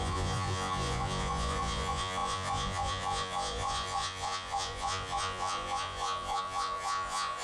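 Metal pots or pans struck in a steady beat of about three ringing strikes a second, the clanging of a cacerolada protest.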